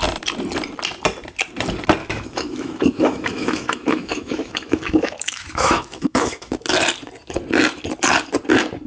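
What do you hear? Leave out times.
Close-miked eating sounds of someone eating jjajang ramyun noodles topped with beef: wet chewing and mouth clicks.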